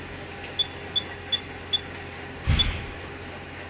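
Anritsu SSV-series checkweigher touchscreen giving short high key-press beeps, six in about three seconds, as settings are tapped in. A dull thump comes near the end, over a steady machine hum.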